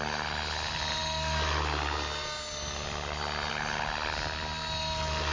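Blade Fusion 550 electric R/C helicopter in flight: a steady whine from the rotors and the electric motor, swelling louder about one and a half seconds in and again near the end as it manoeuvres.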